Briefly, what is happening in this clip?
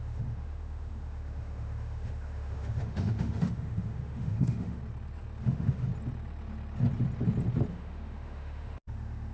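A 2008 Kubota M5040 50 hp diesel tractor's engine running steadily.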